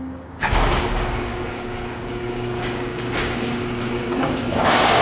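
A heavy prison gate's mechanism starting up: a sudden loud clank about half a second in, then a steady mechanical drone and rattle that swells louder near the end.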